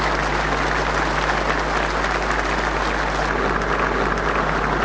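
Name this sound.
crowd applause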